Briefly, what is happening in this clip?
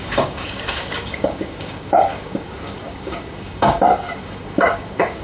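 Wooden spoon knocking and scraping against a metal saucepan as thick tomato sauce is scraped out into a steel cooking pot, with wet plops of sauce. The knocks come irregularly, about nine of them.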